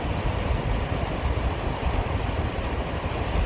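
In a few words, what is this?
car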